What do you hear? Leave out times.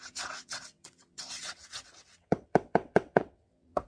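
Wet concrete being shoveled from a steel wheelbarrow into a wooden footing form: scattered scrapes and thunks of the shovel and wheelbarrow.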